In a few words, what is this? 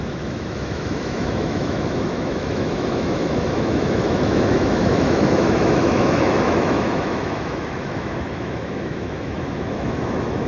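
ocean waves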